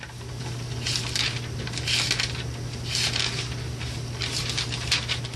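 Thin Bible pages being leafed through, a run of short papery rustles and flips about once a second, over a steady low hum.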